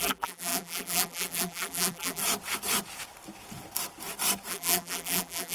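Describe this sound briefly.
Silky Sugoi 360 curved pruning saw cutting through a 7 to 8 inch wooden log by hand.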